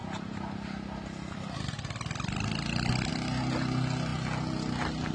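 A motor vehicle's engine running nearby, a low hum that grows louder from about two seconds in, over steady outdoor traffic noise.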